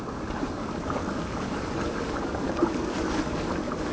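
Steady low watery wash of underwater ambience, with faint soft tones wavering a little about three seconds in.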